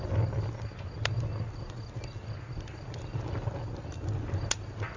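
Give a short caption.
Wood campfire burning, with scattered sharp crackles and pops from the logs over a steady low rumble.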